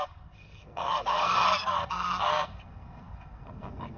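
Domestic geese honking: one call right at the start, then a loud run of honks from about a second in that lasts over a second and a half.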